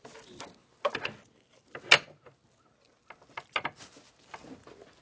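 Scattered clicks and clinks, with one sharp, louder clink about two seconds in, as a steel turkey-fryer hook is handled and worked into a bone-in rib roast on a cutting board.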